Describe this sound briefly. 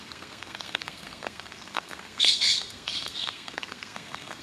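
Light rain drizzling steadily with many small raindrop taps, and scattered short bird chirps now and then.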